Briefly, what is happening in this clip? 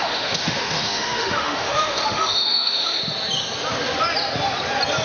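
Live sound of an indoor basketball game: the ball bouncing on the hardwood court, with crowd and player voices throughout.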